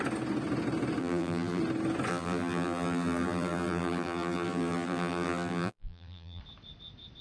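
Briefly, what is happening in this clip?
A small motor running steadily with a fast rattle.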